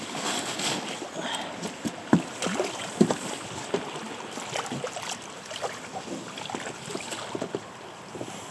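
Scattered light knocks and rustles of gear being handled on a fishing raft, over a steady hiss of wind and river water.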